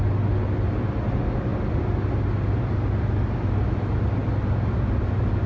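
Hoover Dam's hydroelectric generator hall: a steady low hum over a constant wash of machine noise from the running generating units.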